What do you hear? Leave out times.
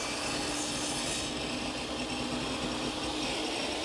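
Total 10-inch table saw (TS5152542) ripping a wide sheet of multiplex plywood.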